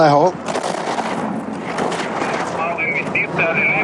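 Ski edges carving and scraping over hard, icy snow during a giant slalom run: a rough, crackly scraping hiss. A thin steady high tone joins in near the end.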